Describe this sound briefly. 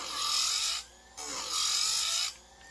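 Electric chainsaw chain grinder's abrasive wheel grinding the cutters of a new saw chain.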